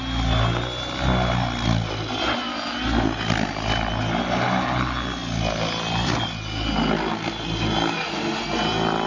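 Align T-Rex 600E electric RC helicopter in aerobatic flight: steady rotor noise with a high motor whine that rises and falls as it manoeuvres.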